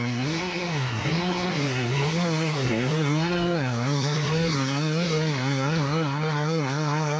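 KTM EXC 300 two-stroke enduro bike engine, heard close up, its revs rising and falling in quick repeated waves as the throttle is worked on a steep forest climb.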